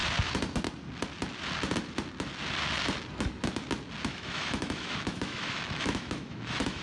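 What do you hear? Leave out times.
Aerial fireworks bursting in a rapid, unbroken barrage.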